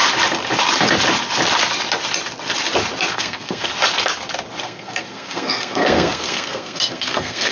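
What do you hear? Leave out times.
Light metallic clicks and taps of a piston ring compressor and piston being worked into the cylinder of a Briggs & Stratton vertical engine block.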